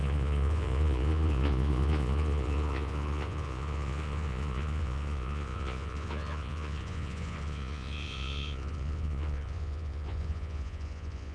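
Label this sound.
locomotive engine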